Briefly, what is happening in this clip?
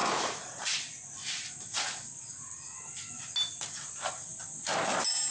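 Hand tools knocking and clinking against a diesel engine block while bolts are worked with a ratchet and T-handle wrench: irregular sharp metal knocks.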